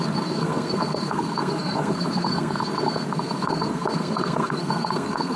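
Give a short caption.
Underwater river ambience heard through a waterproof camera housing: a muffled, steady rushing hiss with many small irregular clicks and crackles.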